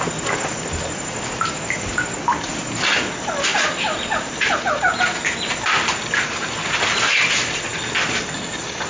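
A bird calls in two runs of short, quick falling notes in the middle, over a steady high insect whine. A few sharp crackles come through, the loudest about seven seconds in.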